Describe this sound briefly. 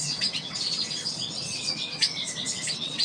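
Black-headed siskins chirping and twittering in quick runs of high notes and short trills.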